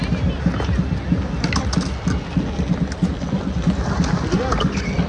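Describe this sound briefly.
A small skateboard's wheels rolling over concrete.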